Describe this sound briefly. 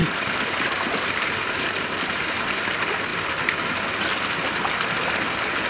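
Steady rain hissing on a lake surface, with the water splashing around a sturgeon as it is released from the hands in shallow water.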